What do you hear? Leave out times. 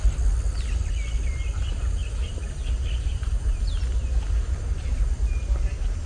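Park ambience on a walk.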